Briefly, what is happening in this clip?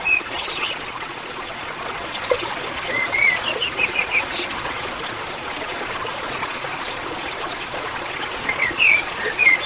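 River water flowing steadily.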